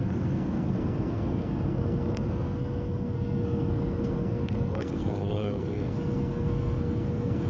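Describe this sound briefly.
Steady, loud cabin noise of a Southwest Airlines Boeing 737 in flight, heard from a window seat over the wing. It is a deep roar of jet engines and airflow.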